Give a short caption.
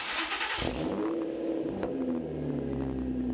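Infiniti G35's 3.5 L V6 firing up through a Motordyne Shockwave TDX2 exhaust.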